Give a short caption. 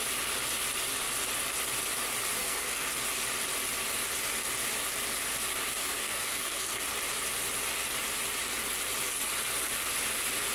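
Boneless chicken breasts sizzling in oil and their juices in a frying pan.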